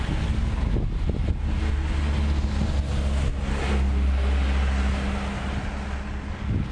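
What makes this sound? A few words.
wind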